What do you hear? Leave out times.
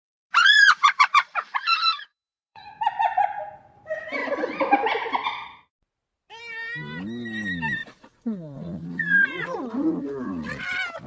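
Spotted hyenas calling: a rising whoop.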